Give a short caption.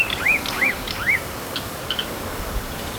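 Marsh warbler singing a rapid, varied run of chirps and whistles.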